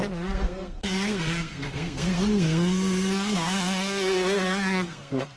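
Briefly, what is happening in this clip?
Enduro dirt bike engines revving hard on a dirt course.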